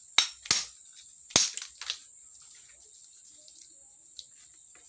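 A kitchen knife strikes a snail's shell with five sharp knocks in the first two seconds, knocking off the tip of the shell to open it for slime extraction.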